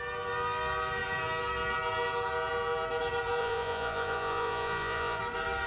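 A long, steady horn blast sounding several tones at once, its pitch rising slightly as it starts, with a low rumble beneath.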